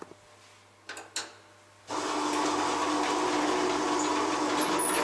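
Passenger lift: two soft clicks, then about two seconds in a steady mechanical hum starts abruptly as the doors slide shut and the lift runs.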